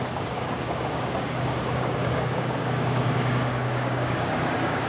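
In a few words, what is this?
steam train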